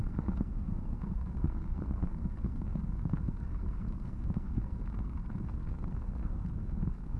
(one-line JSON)
{"title": "Andreikėnai, Lithuania, water spring", "date": "2022-09-05 15:00:00", "description": "HYdrophone was buried in sand and stones near spring to discower low rumble of water running in the ground", "latitude": "55.39", "longitude": "25.62", "altitude": "157", "timezone": "Europe/Vilnius"}